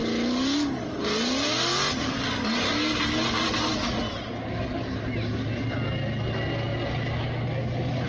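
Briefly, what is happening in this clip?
Drift cars' engines revving hard, their pitch rising and falling over and over, with tyre squeal as the cars slide sideways through the corners on spinning rear wheels.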